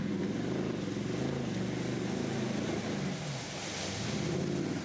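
Off-road 4x4's engine revving up and down under load as it ploughs through a mud pit, with a rush of spraying mud about four seconds in.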